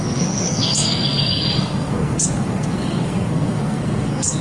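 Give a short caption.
Birds chirping: many short, sharp high chirps.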